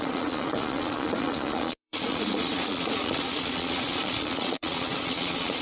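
Diced capsicum and carrot sizzling lightly in butter in a kadhai, with scattered small clicks of a wooden spatula stirring and scraping the pan over a steady low hum. The sound cuts out briefly twice, about two seconds in and near the five-second mark.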